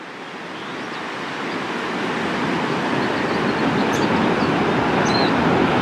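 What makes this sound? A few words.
ocean surf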